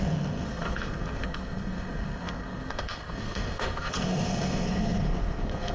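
Light, scattered clicks and taps of a small screwdriver working the screws of a laptop's hard drive case, with the loudest click a little after three and a half seconds in, over a faint steady hum.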